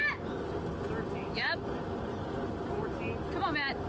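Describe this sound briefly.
Large drum fan running with a steady hum. A few short shouts rise over it.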